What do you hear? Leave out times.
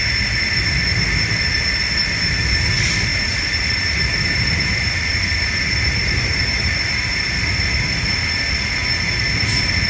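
N scale model coal train's hopper cars rolling along the track: a steady running rumble with a constant high whine, and a few faint clicks.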